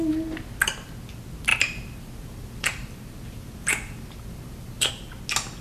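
Repeated kissing smacks of lips on a face: about seven short, sharp smacks, roughly one a second.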